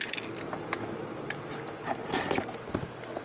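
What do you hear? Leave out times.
Cellophane shrink wrap being torn and peeled off sealed trading-card boxes, plastic crackling along with cardboard boxes scraping and knocking on the table, in irregular sharp bursts.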